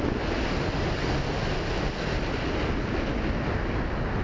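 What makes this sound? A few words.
wind noise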